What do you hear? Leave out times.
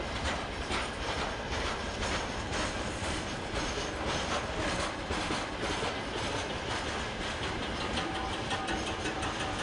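Freight train of covered hopper wagons rolling steadily past, wheels clattering rhythmically over the rail joints under a continuous rumble.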